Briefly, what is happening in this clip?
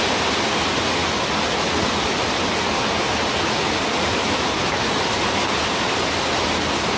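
A steady, even hiss that does not change or pause, with no separate knocks or clicks standing out.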